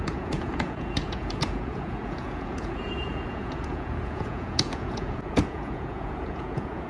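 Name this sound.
screwdriver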